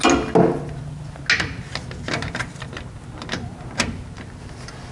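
Sharp metallic clicks and ticks of hand tools, a wrench and a crow's-foot, being fitted onto the bolts of a differential cover. Three loud clicks come in quick succession at the start, lighter ticks follow, and there is one more sharp click about four seconds in.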